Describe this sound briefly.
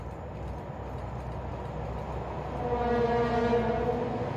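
An M62 'Gagarin' diesel locomotive with its two-stroke V12 diesel engine approaches and passes, its engine rumble growing steadily louder.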